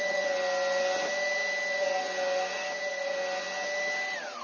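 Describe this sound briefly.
Electric drill spinning an abrasive disc while a steel file blade is ground against it: a loud, steady grinding noise over the motor's whine.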